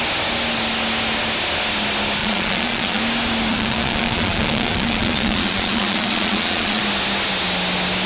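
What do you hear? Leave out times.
International Harvester 966 pro stock pulling tractor's diesel engine revving up under full load as it pulls the sled.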